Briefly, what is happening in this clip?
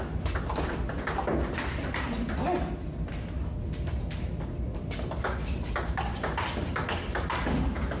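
Table tennis rally: the celluloid/plastic ball clicking off bats and the table in quick runs of hits, with short pauses between rallies.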